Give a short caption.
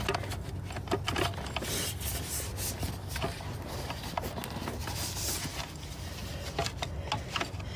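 Rubbing and scraping as a serpentine belt is worked out from around its pulleys by hand, with scattered light clicks and knocks.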